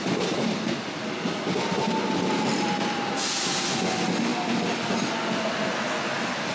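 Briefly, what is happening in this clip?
Korail 341000-series electric multiple unit arriving along the platform.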